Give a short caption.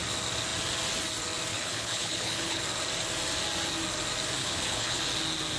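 Angle grinder running steadily with an abrasive disc grinding across a knife blade made from a steel file.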